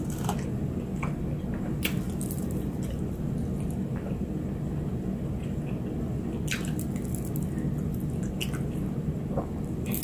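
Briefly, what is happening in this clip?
Close-up chewing of a fried cheese stick: wet, squishy mouth sounds with scattered short smacks and clicks as it is bitten and chewed.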